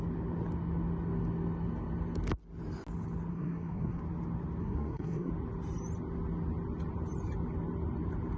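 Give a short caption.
Airliner's jet engines heard from inside the cabin while taxiing.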